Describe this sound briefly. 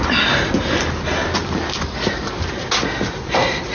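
A woman breathing hard in repeated heavy breaths, catching her breath after a hard workout interval.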